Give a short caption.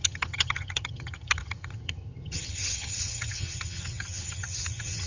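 A run of short clicks and rattles.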